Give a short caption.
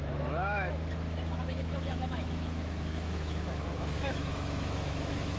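Polaris Ranger side-by-side utility vehicle running as it drives along, a steady low engine drone.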